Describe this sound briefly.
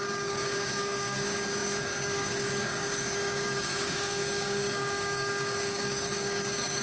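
Avid CNC router's spindle running with a steady whine while its straight bit cuts an inlay pocket in end-grain wood. The pitch and level shift abruptly a few times.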